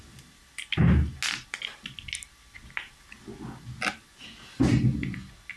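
Handling noise from a recessed ceiling spotlight's driver box, cable and metal fitting being worked by hand: scattered sharp clicks and knocks, with two dull thumps, the loudest about half a second in and about four and a half seconds in.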